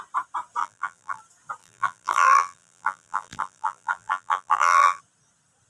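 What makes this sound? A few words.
chicken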